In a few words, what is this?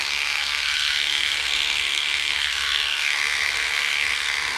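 hair clipper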